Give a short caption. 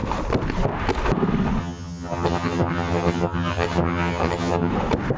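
Paintball markers firing, many quick pops, over a steady wind rumble on the microphone.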